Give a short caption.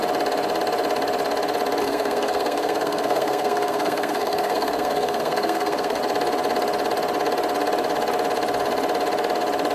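Steady mechanical hum of an 8mm film projector running, with a constant whine that never changes.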